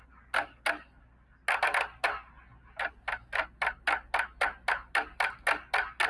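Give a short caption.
A group of drummers striking upside-down plastic buckets with drumsticks, making sharp, dry hits.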